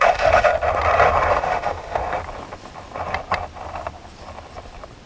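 Pea gravel being scraped and scattered aside: a sudden loud scrape of stones about a third of half a second in that lasts about two seconds, then a few lighter clicks and rattles of pebbles that fade out.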